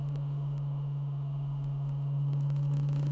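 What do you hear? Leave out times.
BMW E92 M3's V8 engine running at steady, moderate revs, its note holding one pitch for long stretches.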